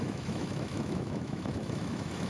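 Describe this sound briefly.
Vintage Massey Ferguson tractor engine running steadily under load while pulling a plough through stubble.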